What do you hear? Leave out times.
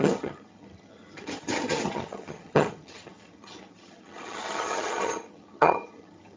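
A spoon clinking, tapping and scraping against a bowl and a plastic measuring jug as sugar is measured out.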